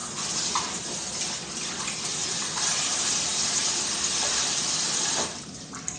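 Kitchen tap running while hands are washed under it, a steady rush of water that is turned off about five and a half seconds in.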